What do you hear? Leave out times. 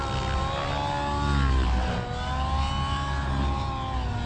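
Radio-controlled model helicopter in flight, its rotor and motor whine rising and falling in pitch again and again as it is thrown around, over a steady low rumble.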